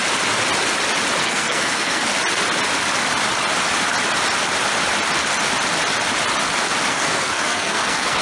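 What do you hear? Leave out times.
Muddy floodwater rushing over rocks and gravel in a shallow riverbed: the Gamka River, normally dry, running after rain.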